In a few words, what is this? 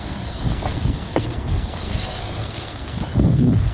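wind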